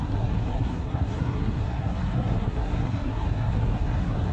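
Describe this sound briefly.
Steady road traffic noise: vehicle engines and tyres on the road.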